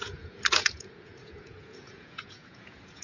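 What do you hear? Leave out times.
A few sharp clicks and knocks over faint background.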